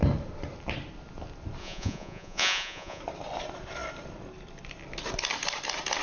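A couple of sharp knocks on a glass mixing bowl, then a metal flour sifter clicking rapidly as its mechanism is worked to sift flour into the batter.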